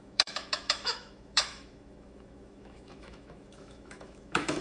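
Plastic water bottle clicking and crackling as a green parakeet pushes and bites it against a glass tabletop. There is a quick run of sharp clicks in the first second and a half, then a louder short clatter near the end.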